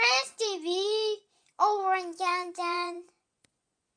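A child's voice singing wordless, high-pitched notes in two phrases: the first gliding up and down, the second a few short held notes. It stops a little past three seconds in.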